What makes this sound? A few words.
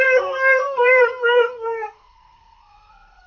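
dog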